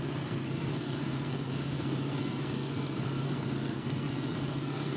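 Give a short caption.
Small radial aircraft engine with a propeller, running steadily at idle with a deep, even hum that never revs up.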